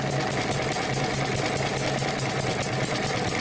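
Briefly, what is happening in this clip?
Eachine ET1 (M90) model hit-and-miss gas engine running steadily with a rapid, even firing beat, belt-driving a small 12-volt DC motor used as a generator.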